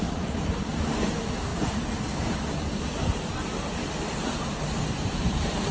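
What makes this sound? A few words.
wind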